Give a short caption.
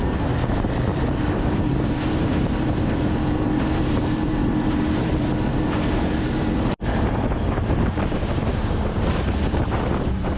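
Yamaha 40 hp tiller outboard motor revving up as the throttle is opened.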